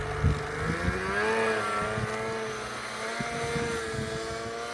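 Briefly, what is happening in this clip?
Snowmobile engine working hard under load as it climbs a steep slope in deep snow, its pitch rising and falling with the throttle.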